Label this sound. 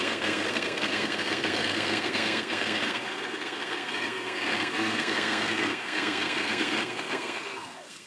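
chainsaw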